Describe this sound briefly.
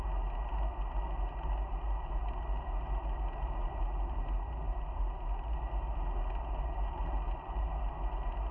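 Wind buffeting the microphone of a bike-mounted action camera while riding: a loud, steady low rumble and rush, with a thin constant whine running underneath.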